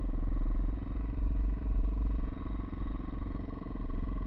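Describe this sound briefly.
Single-cylinder four-stroke engine of a Yamaha XT250 trail bike running.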